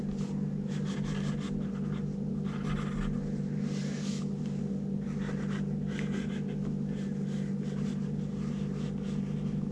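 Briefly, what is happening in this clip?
Wooden pencil scratching on paper in quick, irregular strokes, over a steady low hum.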